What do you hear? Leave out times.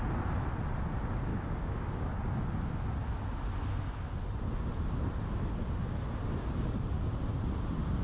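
Steady low rumble of a moving car's road and tyre noise, with wind blowing on the microphone.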